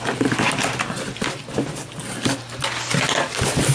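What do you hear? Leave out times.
A taped cardboard shipping box being torn open by hand: a run of short sharp rips and knocks.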